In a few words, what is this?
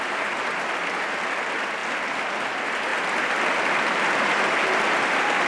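audience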